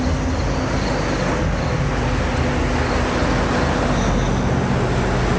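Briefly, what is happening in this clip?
A car approaching, its engine and tyre noise growing louder.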